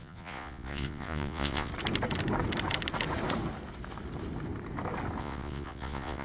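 Mountain bike riding fast downhill on a rocky, leaf-strewn dirt trail: knobby tyres crunching over stones and dry leaves, with a dense clatter of rattles and knocks over the bumps, most of it between about a half and three and a half seconds in.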